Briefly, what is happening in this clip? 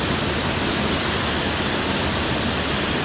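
Steady rushing of water pouring over a small concrete weir into a creek pool.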